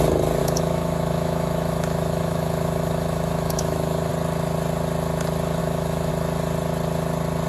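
Briggs & Stratton engine on a Snapper rear-engine riding mower running just after starting: it picks up speed in the first half-second, then runs at a steady speed.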